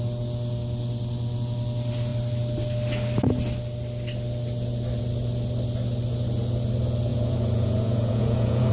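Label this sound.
exhaust fan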